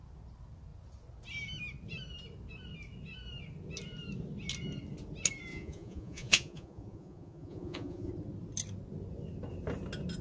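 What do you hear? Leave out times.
Ratchet wrench clicking and metal tools clinking on a Nissan D21 power steering pump bracket and belt tensioner as they are tightened to set the belt tension.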